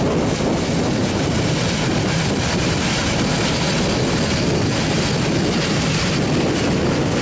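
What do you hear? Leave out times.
John Deere S660 combine running under load while cutting soybeans with a draper head: a steady mix of engine and threshing machinery noise.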